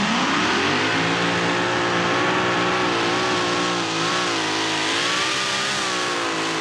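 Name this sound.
tractor engine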